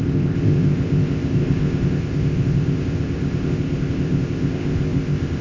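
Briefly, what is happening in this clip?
Steady cabin noise of a Boeing 777-200ER on approach, heard from inside the cabin: a low, even rumble of engines and airflow, with faint steady tones above it.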